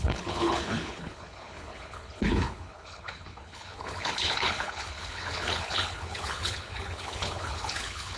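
Pounded, cooked oil-palm fruit pulp in water is poured into a metal basin and then squeezed and sloshed by hand, wet squelching as the fibres are wrung out to release the palm oil in a first straining. There are a couple of knocks at the start and a thump about two seconds in.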